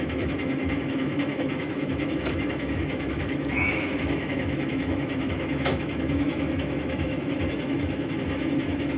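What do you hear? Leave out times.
A steady low mechanical hum, with a few sharp light clicks as a washing machine's plastic drain pump is handled and its seized impeller is turned by finger.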